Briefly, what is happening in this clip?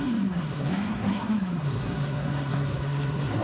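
Ferrari 360 Challenge Stradale's V8 idling and being blipped again and again, the revs shooting up and dropping back in quick arcs.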